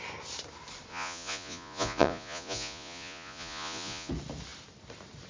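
Scattered light taps and knocks with soft rustling: a baby's hands and knees on a wooden tabletop and her clothing moving as she crawls. One sharper knock comes about halfway through and a dull thump shortly after.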